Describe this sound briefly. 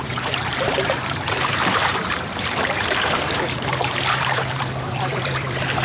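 Floodwater sloshing and splashing in irregular small bursts, with a steady low hum underneath.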